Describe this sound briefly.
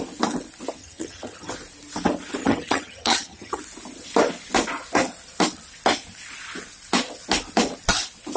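Spatula knocking and scraping against a steel wok while stir-frying rice and egg.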